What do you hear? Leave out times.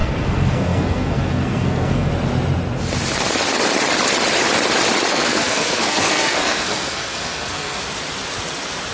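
Torrential rain hissing steadily.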